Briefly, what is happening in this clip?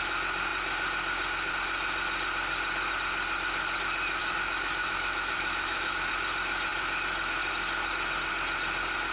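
Case IH Magnum 310 tractor's diesel engine idling steadily, heard close to its vertical exhaust stack.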